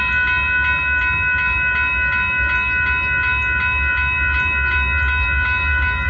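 Railroad crossing warning bell ringing steadily, a repeated metallic ring with strikes about once a second, while the crossing is active for an approaching train. A low steady rumble runs underneath.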